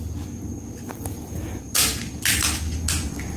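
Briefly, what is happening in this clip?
Several sharp, crisp cracks: fried pani puri shells being cracked open and handled.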